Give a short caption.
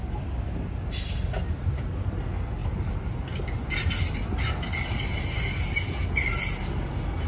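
Train wheels squealing against the rails over a steady low rumble of a train moving through the terminal tracks.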